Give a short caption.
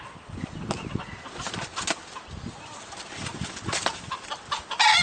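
Roosters squawking and clucking as a dog chases and paws at them.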